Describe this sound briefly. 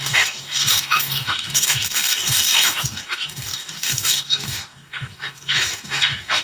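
A small dog growling and snarling in short bursts, with a light metallic clinking of its chain.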